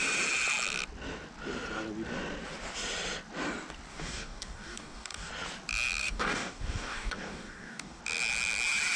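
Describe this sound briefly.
Fixed-spool fishing reel's drag buzzing as a hooked pike pulls line off.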